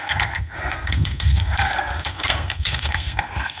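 Bare copper bond wire being bent and wrapped around a PVC pipe, making scattered, irregular light clicks and taps over a low rumble.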